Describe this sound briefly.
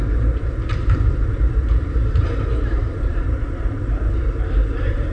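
Large indoor sports hall ambience: a steady low rumble under faint, indistinct voices.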